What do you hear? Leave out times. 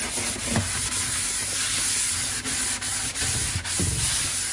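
A cloth scrubbing and wiping the plastic inside wall of a refrigerator, a steady scratchy rubbing with small bumps.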